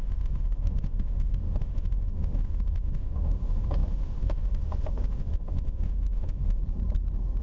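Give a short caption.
Road noise inside a car's cabin while driving on a dirt road: a steady low rumble of tyres and engine.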